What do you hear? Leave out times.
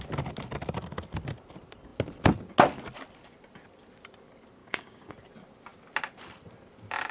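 The cardboard panels and clear plastic window of a Funko Pop box being pulled apart and handled.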